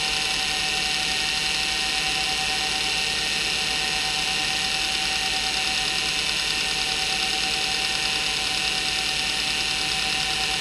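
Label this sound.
hard drive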